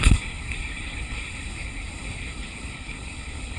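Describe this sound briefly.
Water lapping and light splashing around a kayak on calm sea.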